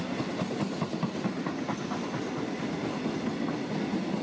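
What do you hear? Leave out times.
Diesel freight locomotive running past with a long train of covered steel-coil wagons.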